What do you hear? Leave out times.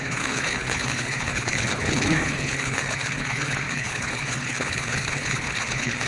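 The electric motors and propellers of a DIY 500-size quadcopter, heard from the camera mounted on it, running with a steady buzz whose pitch wanders as they speed up and slow down.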